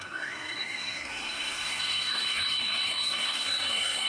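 Electric stand mixer starting up and whipping meringue (egg whites with sugar): its motor whine rises in pitch over about two seconds as it comes up to speed, then runs steadily.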